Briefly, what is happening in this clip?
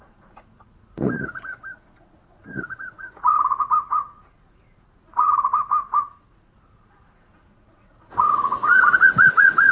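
Caged zebra dove (perkutut) cooing.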